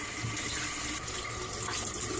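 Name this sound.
faucet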